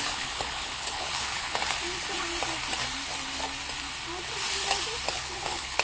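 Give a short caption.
Pork frying and sizzling in a steel kadai while a metal spatula stirs it, clicking and scraping against the pan.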